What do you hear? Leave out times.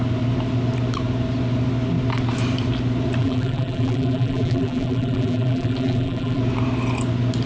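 Steady low room hum under faint scattered clicks and mouth sounds of a man sipping a sports drink from a plastic bottle, swallowing and tasting it.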